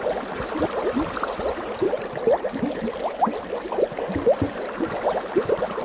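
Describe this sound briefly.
Steady bubbling water: a dense, unbroken stream of small bubble blips, each a short rising note.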